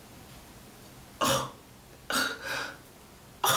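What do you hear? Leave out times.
A woman's short, breathy cries and gasps of pain, about half a dozen bursts, wrung out of her by pulling hair-removal gel off her armpit.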